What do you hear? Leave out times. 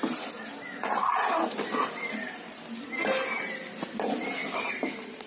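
Perforated steel ladle stirring thick halwa in a metal kadai, scraping along the pan and knocking against its sides at uneven intervals.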